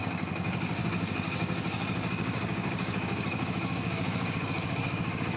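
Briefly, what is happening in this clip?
Steady engine and road noise of a vehicle driving along, heard from inside the cabin: an even, low drone with no breaks.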